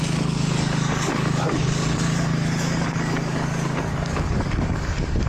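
Touring bicycle rolling over a rough, rutted dirt track: a steady low hum from the tyres with scattered knocks and rattles from bumps and gravel. The hum fades about four seconds in.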